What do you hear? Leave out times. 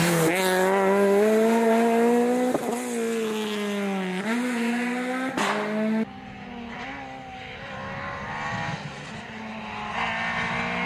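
Peugeot 208 VTi rally car's engine revving hard, its pitch climbing and dropping again and again through gear changes and braking at racing speed.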